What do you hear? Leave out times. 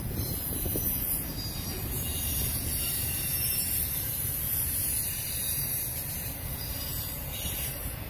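Freight cars of an intermodal train rolling past, a steady rumble of steel wheels on rail.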